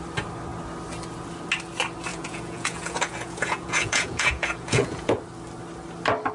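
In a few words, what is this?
spoon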